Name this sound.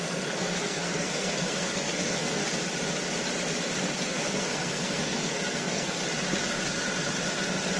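fan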